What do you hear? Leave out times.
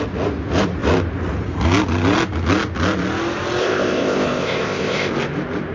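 Monster truck's engine revving hard up and down again and again as the truck drives and jumps, with sharp knocks from time to time over a steady roar of noise.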